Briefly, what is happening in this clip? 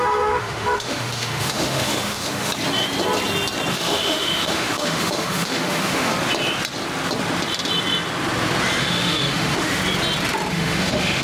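Metal spatula scraping and knocking against an iron wok as egg and mushroom are stir-fried.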